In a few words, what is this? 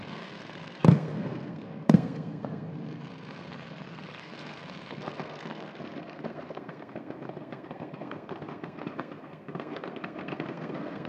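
fireworks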